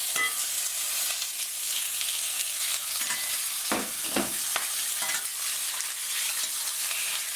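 Ground beef sizzling steadily in hot olive oil in a stainless steel frying pan, the meat just laid in. A spatula scrapes against the pan a few times.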